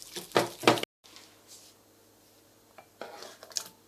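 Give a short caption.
Clinks, taps and scraping of utensils and food in a glass mixing bowl while batter ingredients are mixed and onion pieces and vegetables are dropped in. The sounds come in several short separate takes.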